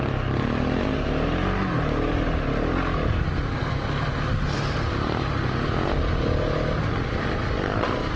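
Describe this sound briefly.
Single-cylinder dual-sport motorcycle engine running under way.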